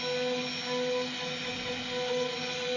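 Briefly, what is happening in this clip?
CNC router spindle running at speed with its bit carving into a wooden panel: a steady high whine over a hiss of cutting, swelling and easing slightly as the bit works through the wood.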